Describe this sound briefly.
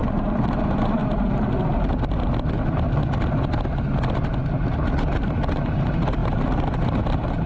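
Micro Rok kart's 60cc two-stroke engine running at racing speed.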